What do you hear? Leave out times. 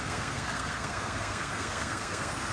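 Steady rain falling, an even hiss with no breaks or changes.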